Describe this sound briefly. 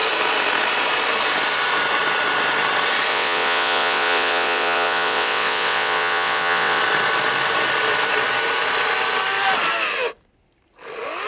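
Echo DCS-5000 56V battery chainsaw running and cutting through a log.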